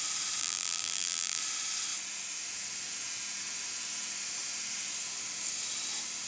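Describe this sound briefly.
AmeriBlade belt grinder running with a steel chisel pressed against its abrasive belt, throwing sparks: a steady grinding hiss.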